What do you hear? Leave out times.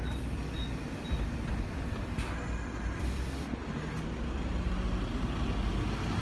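Otokar Kent C12 city bus's diesel engine running at a stop.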